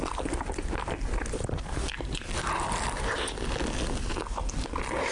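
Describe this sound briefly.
Close-miked chewing of a cream-filled éclair: a dense, continuous run of small wet clicks and mouth sounds.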